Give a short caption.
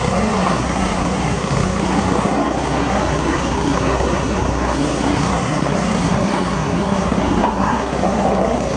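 Simpson MSH3125 gas pressure washer's engine running steadily under load, with the hiss of the 25-degree nozzle's jet striking a truck's body panels and wheel well. The pump is back at good pressure after air was bled from the line.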